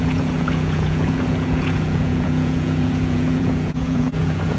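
Motorboat engine droning steadily at speed, over the rush of the churning wake and wind on the microphone. The sound dips briefly about four seconds in.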